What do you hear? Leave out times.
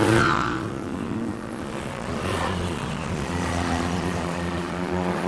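Motorcycle engines revving and passing at speed, the pitch rising and falling through the gears.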